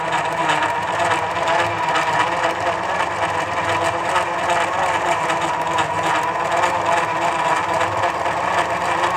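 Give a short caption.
Newman Sinclair NS400 35mm cine camera running without film.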